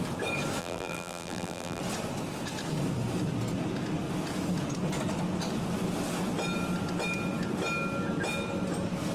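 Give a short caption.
Vintage W2-class electric tram running along its track, heard from the front platform.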